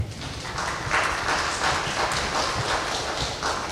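Congregation clapping: a patter of many hand claps that builds about a second in and fades away near the end.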